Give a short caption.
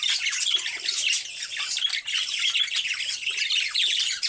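A flock of budgerigars chattering without a break, warbles and chirps mixed with bursts of rapid clicking.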